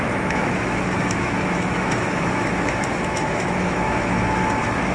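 Steady rushing noise with a faint hum and scattered light ticks, picked up by a cheap mini-camcorder's microphone as it hangs in the open air.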